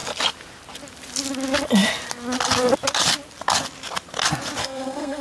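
A fly buzzing close by in a steady drone that comes and goes, over a few short scrapes and crunches of dry soil being dug.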